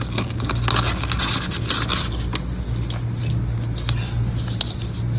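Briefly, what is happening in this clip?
Paper being handled, torn and cut with scissors: crisp crinkles and rustles of old book pages and paper, with many sharp snips and clicks.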